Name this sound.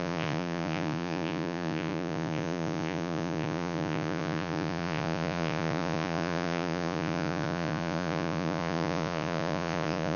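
tub grinder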